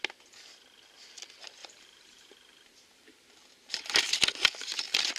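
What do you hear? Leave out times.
A folded paper collector's leaflet rustling and crinkling as it is handled and turned over.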